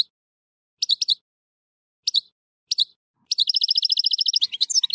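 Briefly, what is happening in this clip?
European goldfinch singing.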